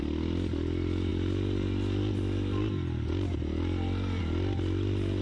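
Trail motorcycle engine running while ridden along a dirt track, its revs dipping and picking up again a few times.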